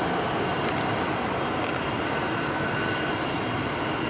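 A Boeing 747's jet engines running steadily as the airliner moves along the runway: an even noise with a thin high whine held throughout.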